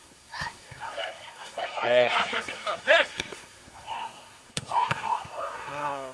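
Footballers calling out to each other in short shouts during play, with several sharp thuds of the ball being kicked, two in quick succession near the end.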